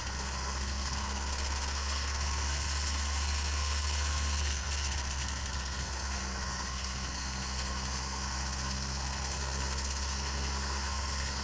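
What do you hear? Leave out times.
Motorcycle engine running at steady throttle on a race track, with wind hiss over the microphone.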